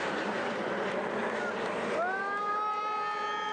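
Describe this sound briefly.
A convoy of team cars passing close by on a country road, tyres and engines going by steadily, while the cars sound their horns.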